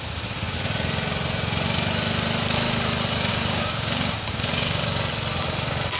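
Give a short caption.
Quad bike (ATV) engine running low.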